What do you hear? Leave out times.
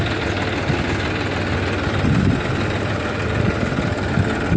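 Massey Ferguson 1035 DI tractor's three-cylinder diesel engine running steadily as the tractor works a dozer blade through loose sand.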